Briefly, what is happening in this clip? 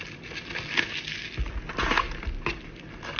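Plastic shrink-wrap crinkling and rustling as a cardboard trading-card box is unwrapped and opened, with foil packs handled and set down on the table.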